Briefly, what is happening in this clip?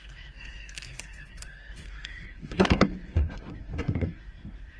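Birds calling in the background, a busy chatter of short rising-and-falling notes.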